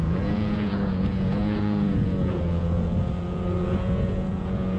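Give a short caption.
Racing speedboat's engine running hard.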